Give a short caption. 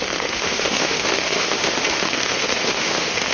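Steady rain falling: an even hiss of many small drops striking, with no change in strength.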